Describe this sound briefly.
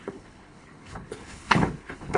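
Shopping bag hanging from a steel spring being handled as another kilogram of weight is put into it.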